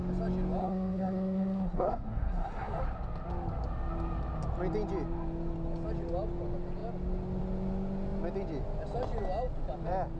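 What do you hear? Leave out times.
Renault Sandero RS's 2.0-litre four-cylinder engine heard from inside the cabin under hard acceleration on track, its pitch climbing through the revs and dropping at each gear change.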